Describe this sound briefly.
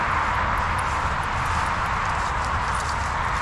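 Steady outdoor background noise, a low rumble under an even hiss, with no distinct events.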